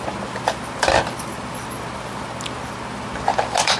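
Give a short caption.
Makeup products being handled.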